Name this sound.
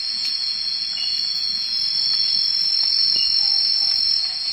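crickets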